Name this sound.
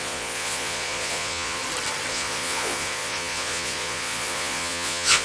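plastic bag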